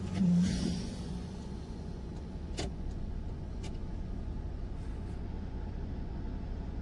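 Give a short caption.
A vehicle's engine running steadily at low road speed, heard from inside.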